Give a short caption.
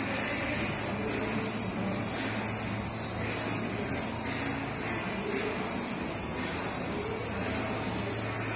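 A steady high-pitched whine over a low hum.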